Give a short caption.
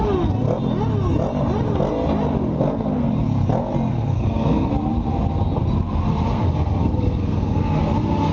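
Several motorcycle engines being revved again and again, overlapping rises and falls in pitch one after another over a steady idling drone.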